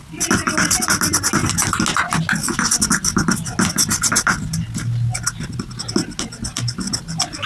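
A small tool scraping and crushing pressed eyebrow powder against the inside of a plastic mixing bowl, a quiet, rapid, irregular run of scratches and clicks.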